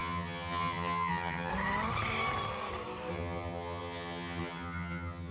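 Drift cars sliding sideways in a tandem run, their engines revving up and down hard while the tyres squeal.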